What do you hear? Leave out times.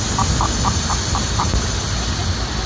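Young chickens clucking softly.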